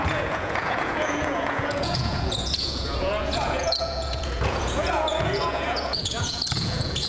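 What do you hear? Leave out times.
Live sound of an indoor basketball game: a basketball bouncing on the hardwood court among players' voices and calls, echoing in a large gym.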